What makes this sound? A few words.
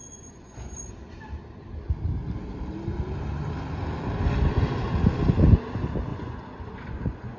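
garbage truck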